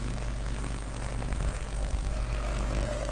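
Steady low electrical hum with hiss: the background noise of the recording while nothing else sounds.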